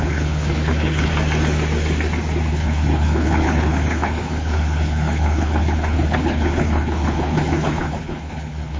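Mini excavator's diesel engine running steadily at a low, even pitch, easing off slightly near the end.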